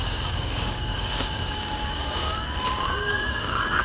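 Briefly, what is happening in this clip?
Night forest ambience: a steady high insect drone over a hiss, with faint scattered crackles and a few faint thin whistling tones in the latter half.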